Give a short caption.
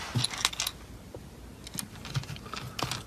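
Irregular light clicks and taps of small screws and 3D-printed plastic parts being handled while a screw is fitted through the printed mount into a stepper motor, with some rubbing and handling noise.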